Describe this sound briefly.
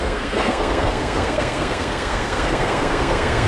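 Sea waves washing and splashing among concrete tetrapod blocks, with wind buffeting the microphone in gusts.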